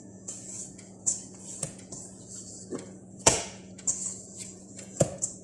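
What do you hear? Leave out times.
Hands kneading soft bread dough in a stainless steel mixing bowl: irregular squishing and soft knocks of the dough against the bowl.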